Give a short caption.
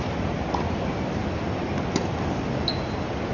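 Tennis rally on a hard court: scattered sharp pops of rackets striking the ball and the ball bouncing, some with short high squeaks, over a steady low city rumble.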